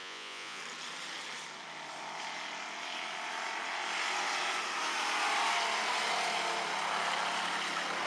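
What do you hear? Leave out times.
A dirt-track stock car's engine running hard through practice laps, its pitch rising and falling as it revs and lifts.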